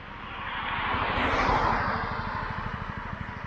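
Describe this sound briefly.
A car passing close by on the road, its tyre and engine noise swelling to a peak and fading.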